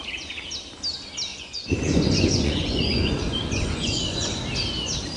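Woodland songbirds singing, many short repeated phrases, with a low rumble of distant thunder setting in suddenly about two seconds in and carrying on under the birdsong.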